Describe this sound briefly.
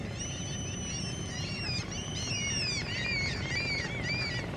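Eurocopter AS332 Super Puma helicopter flying overhead.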